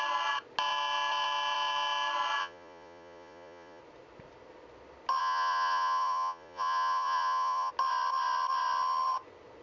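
Diesel locomotive horn sound samples played by an MRC sound decoder through a model locomotive's small speaker, two different horns in turn, each a chord of several steady tones. The first horn gives a short blast and then a longer one that stops about two and a half seconds in; after a pause with only hiss, the second horn sounds three blasts of about a second each, close together.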